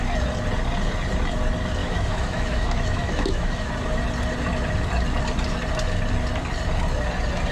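Steady hum of running commercial refrigeration machinery, with a few faint clicks as wiring is handled.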